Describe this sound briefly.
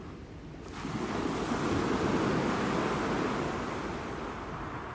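Sea waves washing ashore.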